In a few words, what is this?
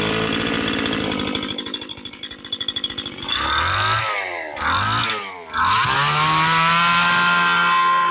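brush cutter engine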